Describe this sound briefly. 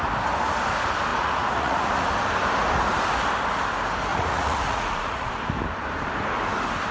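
Road traffic.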